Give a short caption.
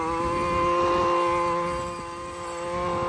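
Husqvarna 128R brushcutter's small two-stroke engine running at high revs, its pitch dipping briefly now and then.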